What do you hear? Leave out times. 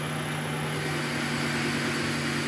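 1972 Weiler Matador SV lathe running at 600 rpm with a steady gear hum.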